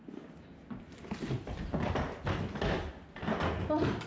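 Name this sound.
luggage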